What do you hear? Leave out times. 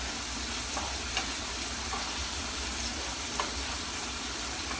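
Pork chops searing in a hot frying pan: a steady sizzle, with a few faint pops or clicks scattered through it.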